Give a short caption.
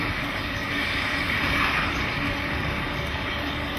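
Steady hum and hiss of standing EF64 and EH200 electric locomotives with their auxiliary equipment running in the depot.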